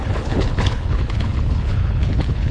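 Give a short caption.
Wind rumbling on the microphone, mixed with the rattle and knocks of a mountain bike riding over rough singletrack. Sharp clicks come at scattered moments.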